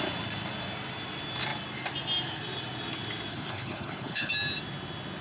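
A steel rod scraping and clinking inside a motorcycle chamber exhaust's chrome silencer as old glasswool packing is hooked out, with a few light clicks and one sharp metallic ring about four seconds in, over a steady low background rumble.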